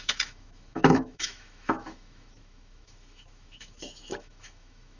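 Drafting tools such as a ruler being handled and set down on a wooden drawing board: a few sharp clacks and knocks, the loudest about a second in, with another short cluster about four seconds in.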